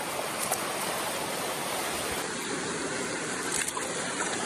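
Fast river water rushing and gurgling around a hand held close in the current, a steady flow with a couple of faint clicks.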